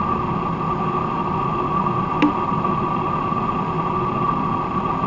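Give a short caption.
Steady mechanical hum with hiss and a few faint clicks.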